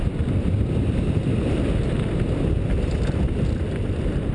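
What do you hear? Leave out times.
Steady low rumbling wind noise on a helmet-mounted GoPro as a 2010 Cove Shocker downhill mountain bike rides fast down a dirt trail, mixed with the bike and tyres rattling over rough ground.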